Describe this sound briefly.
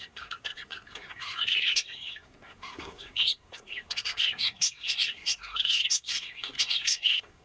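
Budgerigars chattering and squawking, a busy, continuous mix of quick chirps, warbles and clicks.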